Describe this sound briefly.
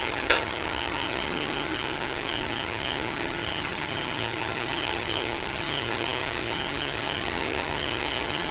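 Steady low hum of a fan or electrical equipment, unchanging throughout.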